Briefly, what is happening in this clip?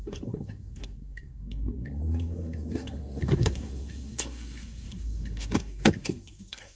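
Inside the cabin of a Smart ForTwo 453.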